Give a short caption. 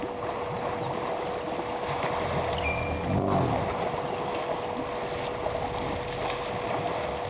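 Elephants wading and splashing in a waterhole.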